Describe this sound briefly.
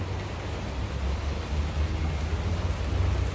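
Steady rain falling.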